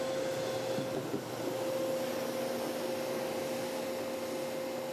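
Shop dust collector running steadily: an even hiss with a constant whine over it.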